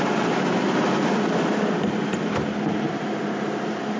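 60 kW diesel generator running steadily: a constant low hum under a broad rushing noise, with a few light clicks a little after two seconds in.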